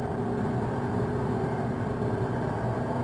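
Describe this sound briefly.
Santiago Metro Line 6 AS-2014 train heard from inside the car, running through the tunnel as a steady rumble with humming motor tones.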